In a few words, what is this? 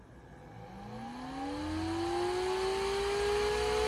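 computer fan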